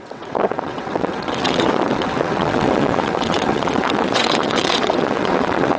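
Wind rushing over the microphone of a camera on a moving bicycle. The noise dips briefly near the start, then holds steady.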